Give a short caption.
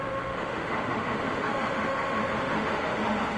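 Wilton 2035 variable-speed geared-head floor drill press running under power with a steady mechanical whine.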